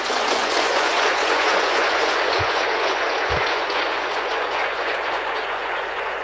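Large audience applauding: dense, steady clapping that starts abruptly and eases off slightly near the end.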